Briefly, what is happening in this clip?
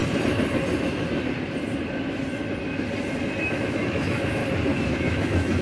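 BNSF double-stack intermodal freight train rolling steadily past, a continuous rumble of steel wheels on rail with a sustained wheel squeal over it.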